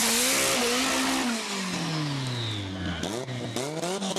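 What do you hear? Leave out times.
Turbocharged Honda S2000 race car's four-cylinder engine accelerating hard on a half-mile run, its note climbing and dropping again and again as it goes through the gears.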